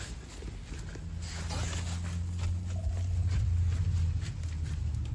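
Gloved hands pressing and patting loose potting soil around lemongrass stalks in a plastic pot: soft, scattered rustles and scrapes over a steady low hum.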